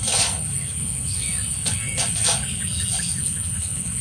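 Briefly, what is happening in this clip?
Outdoor ambience of small birds chirping over a steady low rumble and a steady high-pitched whine, with a few sharp taps.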